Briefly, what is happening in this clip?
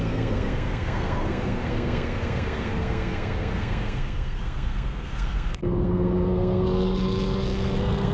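Car engine pulling under acceleration on the highway, heard from inside a moving car.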